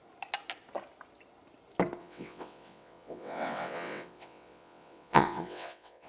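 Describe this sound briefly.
Ice cubes clinking and rattling inside drinking glasses as iced lemonade is stirred with a glass straw.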